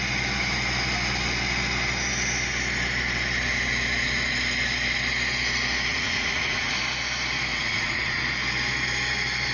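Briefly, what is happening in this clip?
Vehicle engines idling steadily in a stopped traffic jam: a constant low engine hum under a steady hiss.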